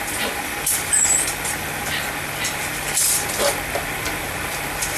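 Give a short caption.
Scattered light clicks and taps from handling a metal can of PVC cement and its lid and PVC pipe fittings on a wooden workbench.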